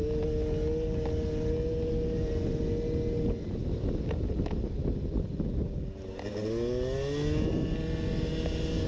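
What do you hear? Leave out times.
Small racing motorcycle engine heard from an onboard camera, run hard around the track.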